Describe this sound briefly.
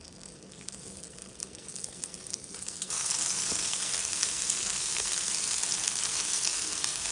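Thick beef steak sizzling loudly on a hot barbecue.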